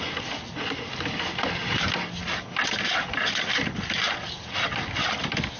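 Sewer inspection camera's push cable being fed down a drain line, rubbing and scraping in quick, irregular strokes as the camera head is run forward.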